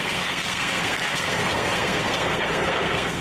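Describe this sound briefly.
Excavator demolishing a house: its diesel engine running, the engine note coming and going, over continuous crunching and clattering of wood and debris.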